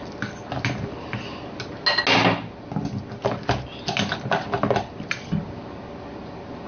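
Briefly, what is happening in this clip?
Wooden chopsticks stirring batter in a stainless steel bowl, tapping and clicking irregularly against the metal in short flurries.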